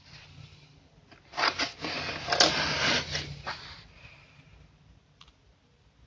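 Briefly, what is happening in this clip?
Handling noise as a pair of leather boots is moved and set down on a cardboard shoebox.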